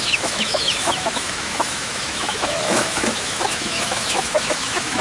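Domestic chickens clucking in short, scattered notes, mixed with small clicks and rustles.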